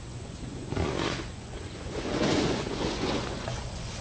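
Two hoarse, drawn-out calls from the penned livestock, a short one about a second in and a longer, louder one about two and a half seconds in.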